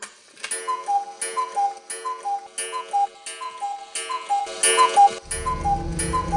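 A clock ticking, the tick and tock alternating between a higher and a lower note about three times a second, starting just under half a second in. A low hum comes in near the end.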